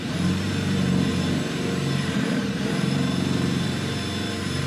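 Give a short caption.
Electric drill drilling holes.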